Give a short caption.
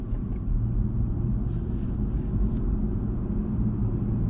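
Car interior noise while driving.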